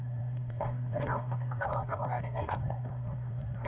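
A plastic water bottle, partly filled with water, lands on a table in a bottle flip. There is a knock about a second in and a sharp, loud hit about two-thirds of the way through, with brief voice sounds in between and at the end.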